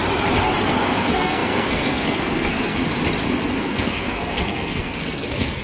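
Children's amusement-park mini train running past close by on its narrow track: a steady running noise that eases a little toward the end.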